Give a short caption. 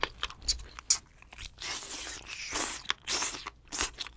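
Close-miked eating of raw seafood, starting with soy-marinated raw crab (ganjang gejang): wet sucking and chewing with many sharp crunches and smacks.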